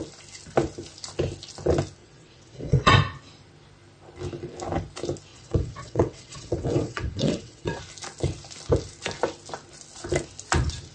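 Hand squeezing and mixing flour into wet pandesal dough in a glass bowl: soft, wet squishing strokes about two or three a second, with one sharper knock just over two and a half seconds in.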